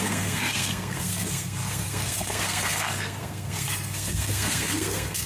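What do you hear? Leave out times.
Thick, soapy foam sponges cut from mattress foam being squeezed again and again in rubber-gloved hands: wet squelching and crackling of suds in repeated bursts. A steady low hum runs underneath.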